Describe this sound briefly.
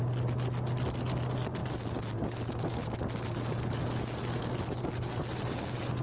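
Suzuki 140 hp outboard motor pushing a speedboat.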